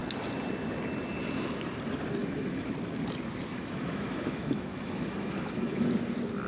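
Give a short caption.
Water lapping against a plastic fishing kayak's hull, with wind on the microphone and a few light knocks.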